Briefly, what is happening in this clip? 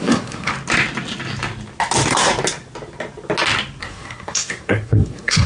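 A homemade chain-reaction machine running: plastic balls rolling along orange plastic toy track and small parts knocking into one another, giving a long irregular series of clicks and knocks.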